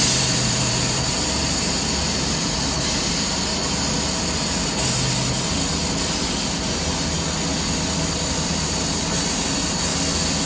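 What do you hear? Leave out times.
Laser cutting machine cutting clear acrylic: a steady hiss of assist air at the cutting nozzle over the machine's running noise.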